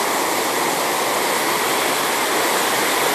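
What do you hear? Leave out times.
Fast, high-running mountain stream rushing over boulders and small cascades: a loud, steady rush of white water.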